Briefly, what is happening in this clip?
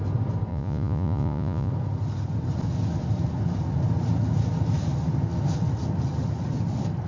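Steady running noise inside the cabin of a KiHa 189 series diesel multiple unit cruising at about 110–116 km/h: a continuous low rumble of engine and wheels on rail, with a faint steady whine and scattered light crackles.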